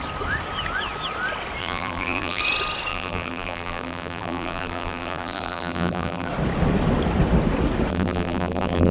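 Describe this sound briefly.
Rainforest ambience: birds calling and chirping again and again over a steady hiss of rain.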